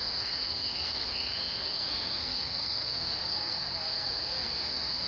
種瓜路4-2號, Puli Township - Early morning
Crowing sounds, Bird calls, Cicada sounds, Early morning
Zoom H2n MS+XY
Nantou County, Taiwan, 3 September, ~06:00